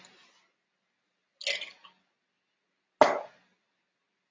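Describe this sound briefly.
Stainless steel cocktail shaker and glassware being handled and set down on a kitchen counter.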